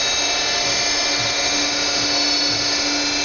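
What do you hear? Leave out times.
Emcoturn 140 CNC lathe running a program under power, a steady whine of several fixed pitches that does not change as the slides feed slowly.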